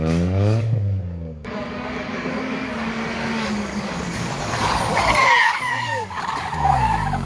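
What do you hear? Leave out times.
Rally cars driven hard through corners one after another, engines revving up and down through gear changes with sharp crackles and pops when lifting off. Tyres squeal as the cars slide through hairpin bends.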